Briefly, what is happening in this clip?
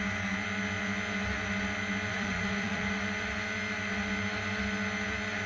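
Small drone's electric motors and propellers humming steadily in flight, heard close up from the onboard camera, with a constant low hum and a high whine that hold the same pitch throughout.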